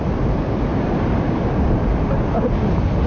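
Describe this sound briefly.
Whitewater rapids of a steep creek rushing loudly and steadily, heard close up.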